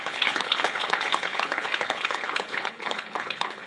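Audience applause, many hands clapping, which thins out and fades toward the end.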